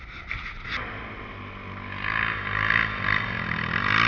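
Quad (ATV) engine running at low revs, getting louder with its pitch wavering from about halfway through as the throttle is worked.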